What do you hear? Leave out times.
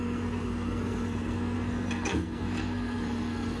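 Diesel engine of heavy earthmoving machinery running steadily.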